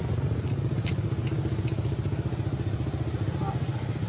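An engine running steadily at idle, a low, evenly pulsing drone, with a few short high chirps over it.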